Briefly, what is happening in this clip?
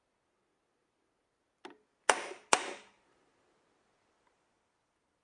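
A few sharp clicks and knocks.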